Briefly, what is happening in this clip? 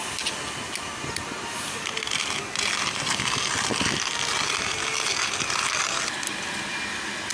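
Small metal camping-stove parts clicking and clinking as they are handled and fitted together by hand: a few single sharp clicks.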